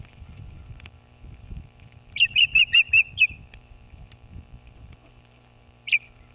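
Osprey calling: a quick run of about seven loud, high whistled chirps about two and a half seconds in, then one more single chirp near the end.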